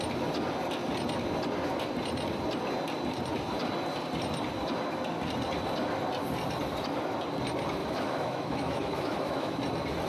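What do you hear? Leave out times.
DP-DNW-1 electric welded wire mesh machine running, its welding and mesh-feeding mechanism making a steady, rapid mechanical clatter with a thin steady high whine over it.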